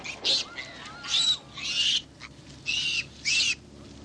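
A bird calling five times in short, raspy calls, each rising and falling in pitch.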